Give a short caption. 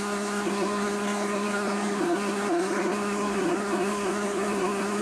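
Atlas Copco GA-11 rotary screw air compressor with its 15 hp electric motor running loaded, sound-enclosure panels off, building up pressure in its tank. A loud, steady hum made of a low drone and a higher tone above it, unchanging throughout.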